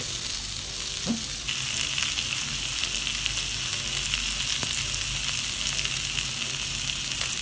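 Salmon steak frying in hot oil on a flat iron pan: a steady sizzling hiss with a few scattered pops, growing louder about two seconds in.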